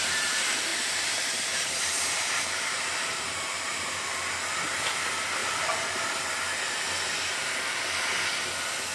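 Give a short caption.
Steam hissing steadily from a hose tip held under a towel against a guitar's neck joint, softening the old glue.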